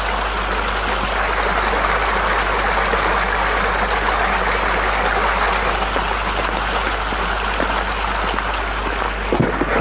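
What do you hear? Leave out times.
Steady rushing of a flowing stream, swelling and easing slightly.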